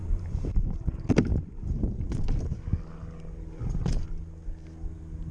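BMX bike's tyres rolling over asphalt with wind buffeting the microphone: a steady low hum, broken by a few sharp knocks from the bike.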